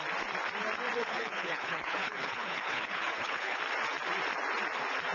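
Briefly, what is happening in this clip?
Sustained applause from a large audience, starting loud and holding steady throughout.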